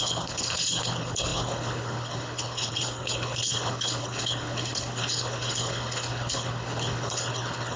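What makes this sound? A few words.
carabiner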